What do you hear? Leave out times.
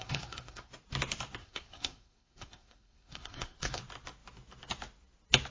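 Typing on a SteelSeries 6Gv2 mechanical keyboard with Cherry MX Black switches. Quick bursts of keystrokes come in short runs, each often ending in a single sharper key click.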